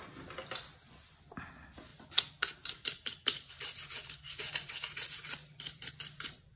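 Bristle brush scrubbing an inverter's printed circuit board in quick, irregular back-and-forth strokes. The strokes become distinct about one and a half seconds in and pause shortly before the end.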